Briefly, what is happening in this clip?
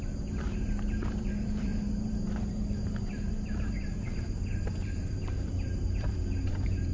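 A person's footsteps walking steadily on a path, over a steady high insect drone and a low steady hum.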